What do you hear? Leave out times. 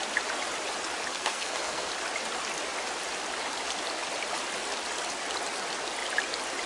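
Shallow mountain river running, a steady rush of current over stones, with a few faint ticks scattered through it.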